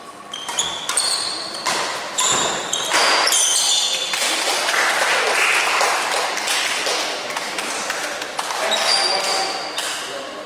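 Badminton shoes squeaking on an indoor court, with sharp racket hits on the shuttlecock during a doubles rally. In the middle, a loud spell of crowd noise lasting a few seconds.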